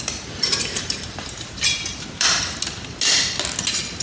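Thin aluminum cooling fins being bent and worked off a magnetron's core by hand: scattered faint metallic clicks and clinks, the two sharpest about two and a half and three seconds in.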